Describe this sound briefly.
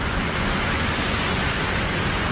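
Steady city road traffic at a busy crossing.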